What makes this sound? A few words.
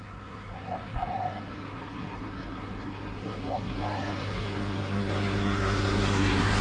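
dove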